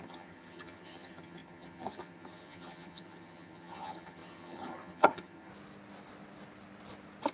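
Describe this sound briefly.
Wild boar rooting and chewing in loose dirt, with scattered small crunches and rustles. Two sharp clicks stand out.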